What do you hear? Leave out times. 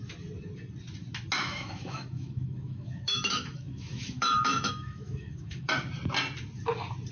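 Sliced onion being put into a glass blender jar and the jar handled on its base: scattered knocks and clinks of glass and kitchenware, a few with a short ring.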